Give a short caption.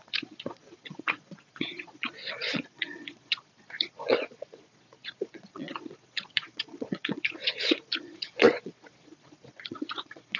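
Close-miked wet chewing and lip smacking of soft dal khichdi eaten by hand, with many short, irregular mouth clicks and smacks.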